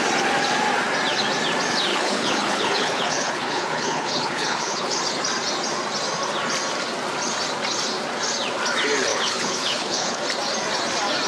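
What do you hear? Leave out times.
Birds chirping continually in many short, high calls over a steady background noise with faint voices.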